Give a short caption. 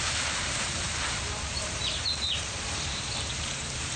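Garden hose spraying water onto loose dug soil, a steady hiss.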